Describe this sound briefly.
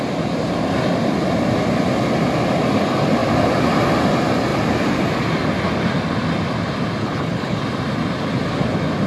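Ocean surf breaking and washing up a sandy beach: a steady rush that swells and eases as each wave comes in.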